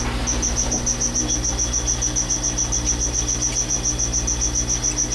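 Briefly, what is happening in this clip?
A cricket chirping in a continuous high trill, with a low steady hum underneath.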